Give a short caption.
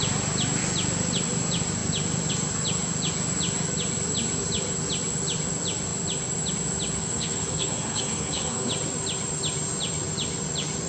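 Insects droning steadily in a high, even tone.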